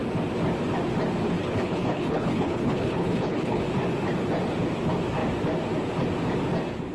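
Loud, steady clatter and rumble of heavy machinery running, which cuts off suddenly at the end.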